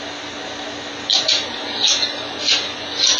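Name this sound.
paintbrushes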